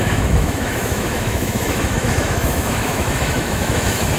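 Passenger train passing close by: a steady, heavy noise of its coaches' wheels running on the rails.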